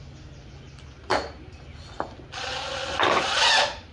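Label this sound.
power driver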